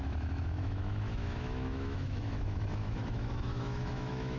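Motorcycles, a Suzuki Gixxer and a Bajaj Discover 125, accelerating hard side by side in a race. The engine pitch rises, drops at a gear change about halfway, then rises again, with heavy wind buffeting on the microphone.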